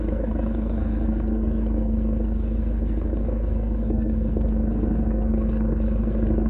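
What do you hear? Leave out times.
Helicopter landing.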